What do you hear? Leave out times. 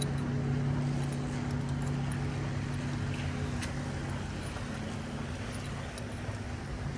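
A vehicle engine running nearby.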